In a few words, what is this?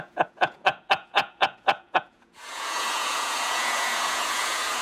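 hair dryer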